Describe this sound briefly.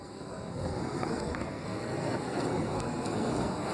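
Surf washing up the beach in a steady rush, with wind buffeting the microphone.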